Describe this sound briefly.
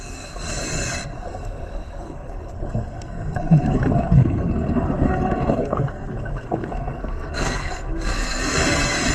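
Scuba diver breathing underwater through a regulator.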